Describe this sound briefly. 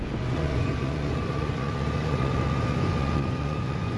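Tractor's diesel engine running steadily under way on a road.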